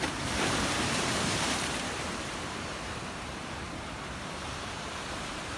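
Sea surf washing against a concrete tetrapod breakwater, one wave surging up loudly about half a second in and then settling into a steady wash, with strong wind buffeting the microphone.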